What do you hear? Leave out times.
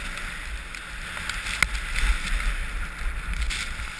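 Skis hissing through deep powder snow at a steady rush.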